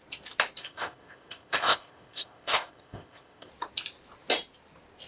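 Close-up eating sounds: irregular sharp clicks and scrapes of a spoon on a plate, mixed with chewing and mouth smacks.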